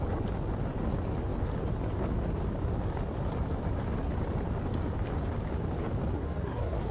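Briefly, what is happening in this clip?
Wood log fire burning: a steady low rumble, wind-like, with faint, sparse crackles.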